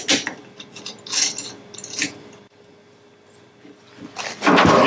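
Small metal clinks and rattles as the panhard bar is turned and fitted onto its mounting bolt by hand, then a louder knock about four and a half seconds in.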